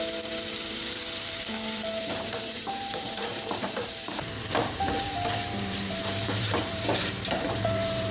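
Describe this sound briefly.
Chopped onion and curry leaves hit hot oil with mustard seeds in a kadai and sizzle loudly.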